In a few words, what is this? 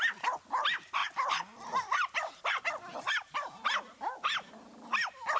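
dog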